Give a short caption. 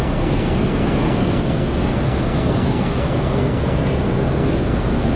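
Steady drone of a skydiving jump plane's engine and propeller, heard from inside the cabin in flight, with a constant low hum under a wide rushing noise.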